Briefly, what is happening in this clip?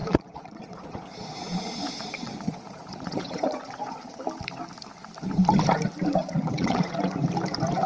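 Moving water.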